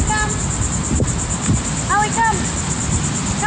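Steady, high-pitched, fast-pulsing drone of insects (crickets or cicadas), with a few short bird chirps and a couple of soft low thumps.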